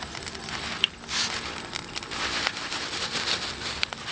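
Battered bamboo shoot frying in hot oil in a pan, sizzling steadily with crackles and a few sharp pops of spattering oil.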